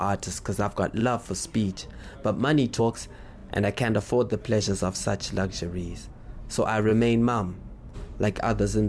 The Book Cafe, Harare, Zimbabwe - Upmost, “Lost for Words…”
Ngonidzashe Tapiwa aka Upmost, “Lost for Words…”
some were broadcast in Petronella’s “Soul Tuesday” Joy FM Lusaka on 5 Dec 2012: